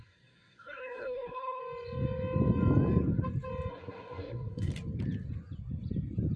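ALCO WDM3A diesel locomotive horn sounding one long steady blast of about four seconds, starting about half a second in, from the approaching train. Birds chirp around it.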